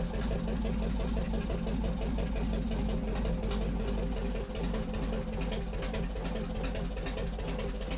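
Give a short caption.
Yamaha XV1600 carbureted V-twin idling through a homemade 50 mm stainless straight pipe with no baffle, open and loud, with the loping three-beat idle rhythm.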